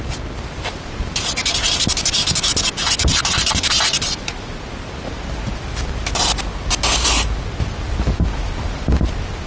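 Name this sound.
sandpaper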